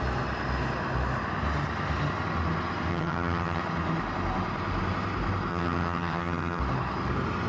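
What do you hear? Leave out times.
Scania R500's V8 diesel with an open straight-through exhaust, running steadily as the truck hauls a loaded semi-trailer: a deep, continuous rumble.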